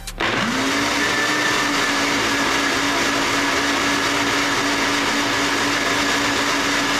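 Countertop blender with a plastic jug blending tomato juice: the motor spins up about half a second in, runs at a steady high speed with the liquid churning, then winds down with a falling pitch just before the end.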